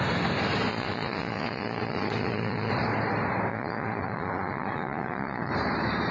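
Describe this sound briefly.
Steady road-traffic noise.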